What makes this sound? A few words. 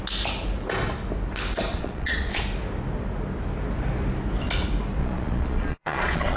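mouth smacks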